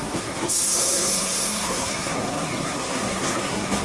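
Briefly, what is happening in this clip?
Comeng electric multiple unit running past along the platform, its motor whine slowly rising in pitch as it gathers speed, with scattered clicks from the wheels on the rails.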